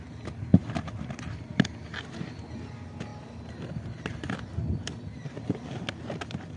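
A cardboard box being handled and unpacked: a plastic packing strap is pulled off, with scattered scrapes, crackles and knocks of hands on the cardboard. The two loudest knocks come about a half and one and a half seconds in.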